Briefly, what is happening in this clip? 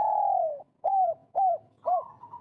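Spotted dove (derkuku) calling again and again in the 'kuk 3' style: each phrase starts on a higher coo and runs into a string of quicker, lower coos.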